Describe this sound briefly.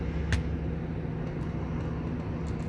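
A few faint, scattered light clicks and ticks of small lock parts and tools being handled while a pin-tumbler lock cylinder is taken apart.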